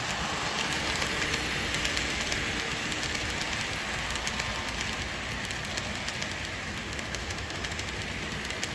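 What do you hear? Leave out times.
N scale model passenger train rolling along the layout track.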